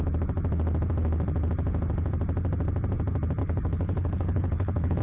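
CFMoto 300SR's single-cylinder engine running through an Akrapovic full-system exhaust while riding, a loud rapid rattle of exhaust beats. The note fills out again near the end.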